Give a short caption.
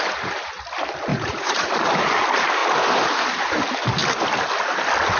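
Sea waves splashing against the hull and outrigger of a small outrigger fishing boat, a continuous wash of water with a scattering of small clicks and knocks.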